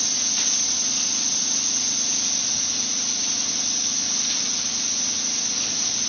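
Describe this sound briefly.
Steady, unbroken din of palm oil mill threshing-station machinery running, the conveyors and threshing drum carrying and tumbling palm fruit bunches, with a high hiss through it.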